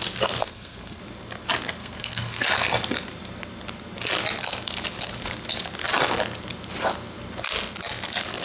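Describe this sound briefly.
Clear plastic packaging crinkling as it is handled by hand, in irregular bursts of crackles with short pauses between them.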